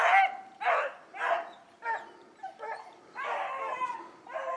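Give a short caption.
Beagles baying on a rabbit's track.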